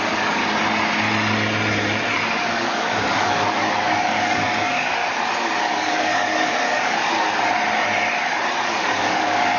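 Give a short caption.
Shark upright vacuum cleaner running on carpet, its pitch wavering as it is pushed back and forth.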